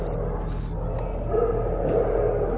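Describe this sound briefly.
Shelter kennel background: dogs vocalizing faintly over a steady low hum.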